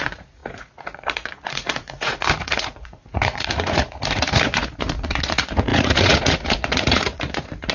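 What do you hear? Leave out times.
Cardboard packaging and a crinkly metallized antistatic bag being handled.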